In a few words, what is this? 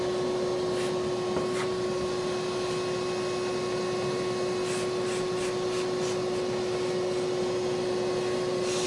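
vacuum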